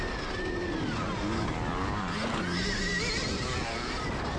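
Stark Varg electric motocross bike's motor whining, its pitch gliding up and down as the throttle opens and closes, over a steady rush of wind on the microphone and tyre noise on the dirt.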